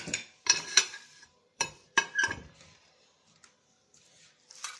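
Aluminium pressure cooker being set down and handled on a table: several metal clanks, each ringing briefly, in the first two and a half seconds, the first the loudest, and a fainter clank near the end.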